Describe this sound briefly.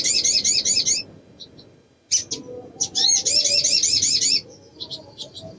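Female olive-backed sunbird calling in breeding condition, the call used to lure males.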